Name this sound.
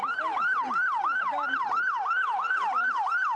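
police siren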